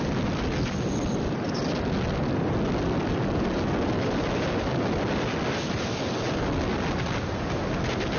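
Steady rush of wind over the microphone and road noise from a car driving at speed, with no let-up.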